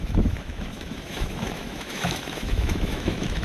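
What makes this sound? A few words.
wind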